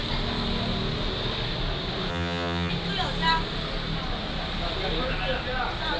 Pilgrimage group, Traffic sound